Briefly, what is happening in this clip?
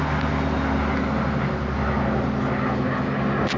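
Formation of military propeller transport aircraft flying overhead: a steady low drone of several engines and propellers, their tones beating and shifting as the planes pass, growing slightly louder.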